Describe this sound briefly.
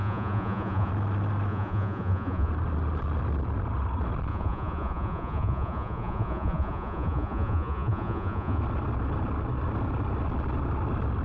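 Briggs & Stratton LO206 single-cylinder four-stroke kart engine running at racing speed, heard onboard the kart.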